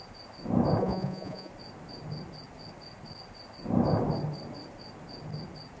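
Two rolls of thunder about three seconds apart, each swelling and fading over about a second, over steady pouring rain.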